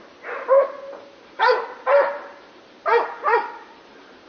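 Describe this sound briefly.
A dog barking over and over in runs of short, high-pitched barks and yips.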